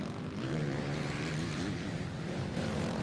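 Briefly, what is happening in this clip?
Several motocross dirt bikes racing, their engines revving up and down with overlapping, wavering pitches, growing louder as the pack comes closer.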